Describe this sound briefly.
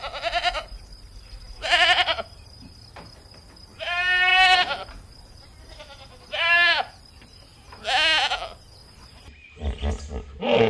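Goats bleating.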